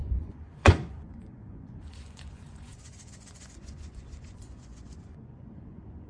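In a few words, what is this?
seasoning sprinkle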